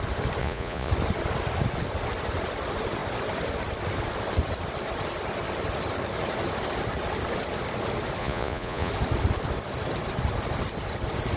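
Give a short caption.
Heavy rain pouring steadily onto pavement, a loud even hiss with no letup.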